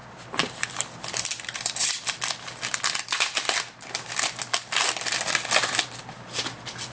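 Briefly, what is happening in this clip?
Trading-card pack wrappers crinkling and a stack of cards being handled and flicked through, in two long spells of crackling.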